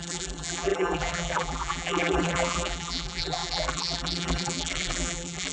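Small stream trickling while a Shimano Nexave spinning reel is cranked to retrieve a spoon lure, with rustling handling noise about one and two seconds in. A high, stepped whistling bird call sounds in the middle, and a sharp click comes near the end.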